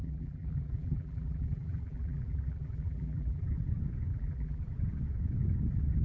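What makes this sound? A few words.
engine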